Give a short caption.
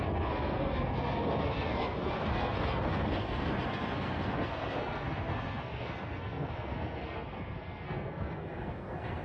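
Airplane taking off and passing by.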